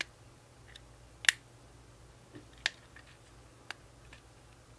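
A few short, sharp clicks of a steel punch prying the sear housing out of a Taurus G3 pistol's polymer frame, the loudest about one and a half seconds in.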